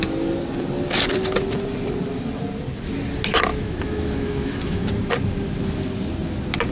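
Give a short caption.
Metal brake line being handled on a metal workbench: clinks, taps and scraping.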